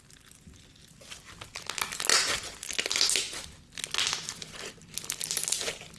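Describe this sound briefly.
Lava rock jelly slime squeezed and stretched by hand, the embedded lava rocks crunching and crackling against each other inside the jelly.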